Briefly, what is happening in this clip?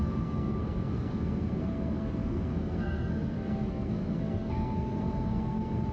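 Steady low rumble of outdoor city background noise.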